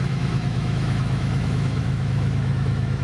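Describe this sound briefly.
Freight train led by Wabtec ES44ACi diesel-electric locomotives working up a steep grade. The engines' steady low drone grows louder as the train approaches.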